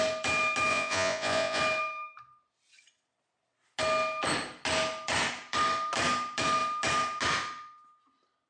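Mallet blows on a strip of sheet aluminium clamped in a bench vise, bending it over the jaws. The blows come about three a second, each one leaving a clear metallic ring from the aluminium. They pause for nearly two seconds near the middle, then a second run follows and stops about seven and a half seconds in.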